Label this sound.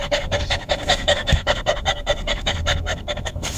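dog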